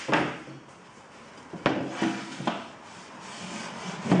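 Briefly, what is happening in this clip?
12 mm MDF panels being slid into a corner clamp and fitted against each other, the board edges scraping and knocking.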